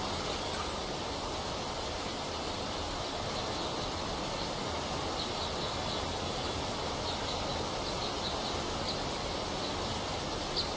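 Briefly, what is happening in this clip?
Forest ambience.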